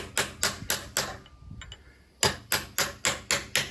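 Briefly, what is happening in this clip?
Hammer blows on a steel rod driving the stuck remains of an old wooden handle out of a throwing-axe head clamped in a bench vise.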